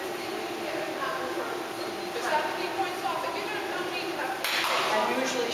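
Indistinct voices talking in a large hall, with a sudden sharp bang or crack about four and a half seconds in.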